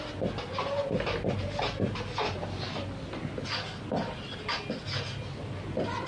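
Dry-erase marker writing on a whiteboard: faint short squeaks and scratches, one for each pen stroke.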